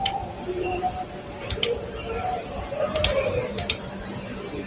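Computer mouse button clicks: a handful of sharp, short clicks, mostly in quick pairs like a press and release, scattered through the few seconds.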